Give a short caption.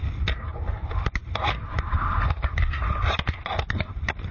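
Wind buffeting the microphone of a body-worn camera, a heavy steady rumble, with irregular scraping, rustling and knocks as hands handle a sheep tangled in a wire fence.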